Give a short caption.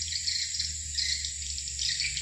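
Swiftlets twittering around a swiftlet house: a dense, continuous chatter of rapid chirps.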